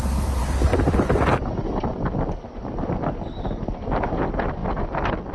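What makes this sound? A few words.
car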